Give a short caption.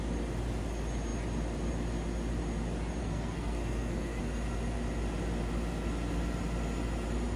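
Heavy rotator tow truck's diesel engine running steadily.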